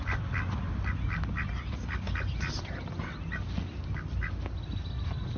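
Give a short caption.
Ducks quacking, a run of short calls, over a steady low rumble.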